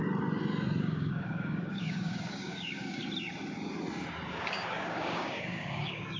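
Steady low engine hum, with short high bird chirps now and then, a few around the middle and again near the end.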